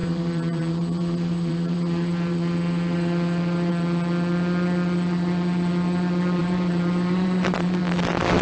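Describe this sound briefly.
Steady buzzing hum on the audio of an analog FPV video downlink.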